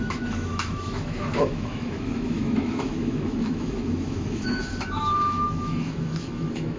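Push buttons on a Hitachi lift car's operating panel being pressed again and again, giving about ten short clicks and a few brief beeps, over a steady low rumble.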